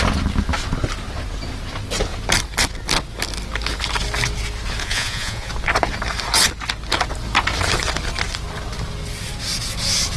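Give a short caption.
Vinyl registration-number decals being rubbed down onto a boat's hull with an applicator squeegee. A few separate scrapes come first.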